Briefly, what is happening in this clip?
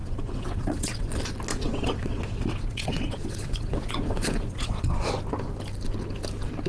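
Two people biting and chewing crispy fried chicken close to the microphone: a steady run of irregular crunches and mouth clicks, a few of them sharper and louder.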